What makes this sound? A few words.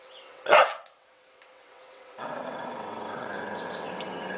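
dog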